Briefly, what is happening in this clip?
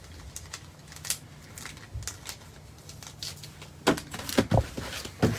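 Handling noise: scattered rustling and crinkling with sharp taps and clicks.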